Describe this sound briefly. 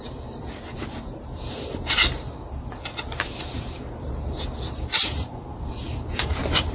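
Rag and rod rubbing and scraping inside the 1972 Honda CL70's twist-throttle grip tube, cleaning rust off its inner wall. Quiet.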